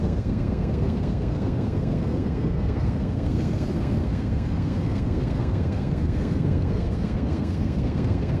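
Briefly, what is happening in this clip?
A BNSF double-stack intermodal train's well cars rolling steadily past at close range: a continuous heavy rumble of steel wheels on the rails, with the clickety-clack of wheels crossing rail joints.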